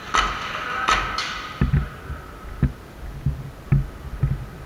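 An airsoft pistol fired twice, two sharp cracks less than a second apart, the second followed by a small click. These are followed by dull footfalls on a concrete floor, about two a second.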